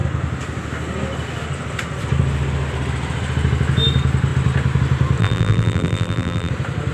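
A motorcycle engine idling close by, a steady low pulsing that grows louder a couple of seconds in.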